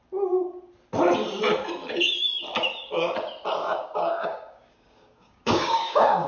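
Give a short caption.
A man coughing and choking on corn in a long fit: a quick run of harsh coughs, two more after a moment, a short pause.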